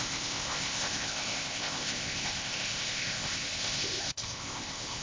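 Sea fish pan-frying in oil: a steady sizzle that breaks off for an instant about four seconds in.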